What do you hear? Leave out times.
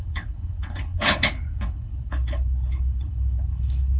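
Scattered clicks and light knocks of hand work on an old bandsaw being taken apart.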